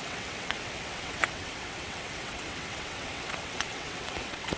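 Steady rain, with single drops now and then landing as sharp ticks, the loudest about one and a half seconds in.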